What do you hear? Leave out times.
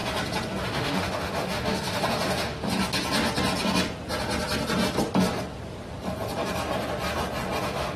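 A stick of charcoal scratching and rubbing across stretched canvas in short drawing strokes, with brief pauses between runs of strokes.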